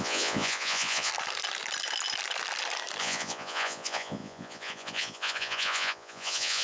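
Plastic zip-top bag crinkling and rustling as a grain, tuna and vegetable salad is squeezed out of it into a bowl, with a dense run of crackles and a louder rustle near the end.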